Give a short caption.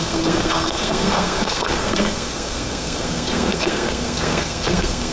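Handling noise.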